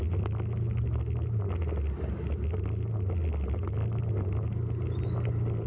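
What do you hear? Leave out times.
Motorcycle engine running while riding.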